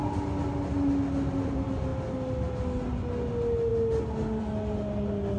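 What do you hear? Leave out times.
Toei 5300 series subway car with a Mitsubishi GTO-VVVF inverter, heard from inside.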